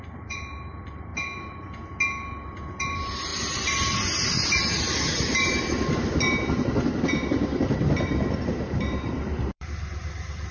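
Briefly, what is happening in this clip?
Metra commuter train of bilevel cars at a station.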